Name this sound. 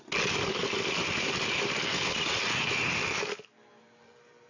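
blender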